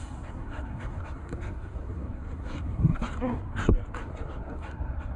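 A dog panting close to the microphone, in quick repeated breaths, with louder moments about halfway through.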